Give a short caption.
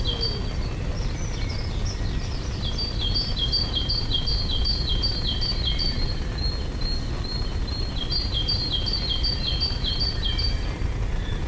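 A small songbird singing a quick, high phrase of two alternating notes, repeated over and over in three runs, over a steady low background rumble.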